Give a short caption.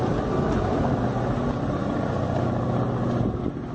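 A loud, steady low rumble with a faint hum, like a motor running nearby, with a few faint clicks over it.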